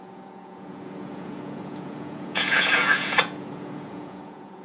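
Radio scanner receiving railway radio traffic: a steady low hum, then about two and a half seconds in a short burst of radio noise, under a second long, that starts and stops abruptly as a transmission keys up and drops.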